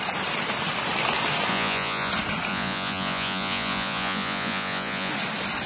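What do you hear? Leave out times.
Steady rush of water cascading down a narrow stone-lined channel in a series of small falls.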